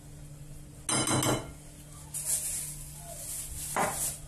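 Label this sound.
hand mixer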